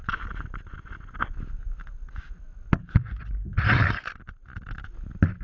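Irregular knocks, clicks and clatter as a wire-framed crab trap is shaken and handled on a wooden dock and the camera is shifted about, with a loud rubbing rush about three and a half seconds in.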